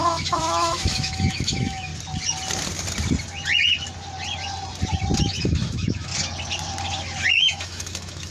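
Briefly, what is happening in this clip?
Chickens in an aviary: feathers rustle and flap a few times as they preen, and a low, wavering chicken murmur carries on for long stretches. Short, quick rising chirps from small cage birds come throughout.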